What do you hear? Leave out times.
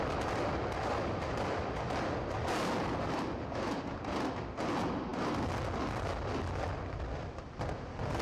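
Explosive demolition of a 379-foot reinforced concrete tower block.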